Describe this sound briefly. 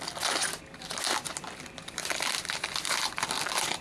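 Shiny wrapper of a 2012-13 SP Game Used hockey card pack being torn open and crinkled by hand, in a quick run of irregular crackling bursts.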